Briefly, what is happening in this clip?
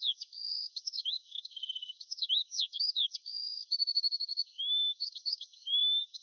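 Songbird singing.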